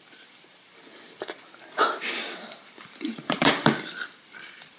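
A person biting into hard food close to the microphone: two sharp, loud crunching bites about three and a half seconds in, after a short breathy rustle.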